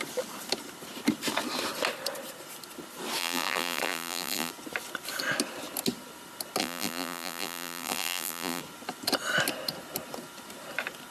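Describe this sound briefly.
Scattered small clicks, clinks and rustles from hands working a battery-charger pigtail's wires and metal ring terminals onto a car battery terminal.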